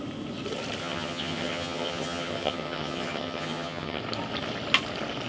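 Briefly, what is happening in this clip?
Pork thongba stew boiling in a black pot, a steady bubbling hiss with a few sharp clicks.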